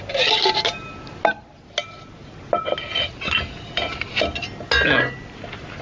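Titanium camping pot and cup scraping and clinking against each other and being set down on a wooden table: a scrape about half a second in, then several sharp clinks that ring briefly.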